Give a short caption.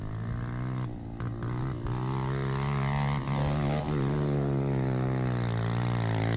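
Small dirt bike engine revving, its pitch rising and falling with the throttle.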